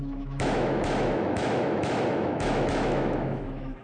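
CZ P-09 Kadet .22 LR pistol fired about five times in quick succession, roughly two shots a second, each shot trailing off into ringing.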